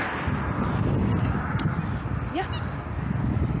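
Wind buffeting a handheld phone's microphone outdoors, a low, uneven rumble.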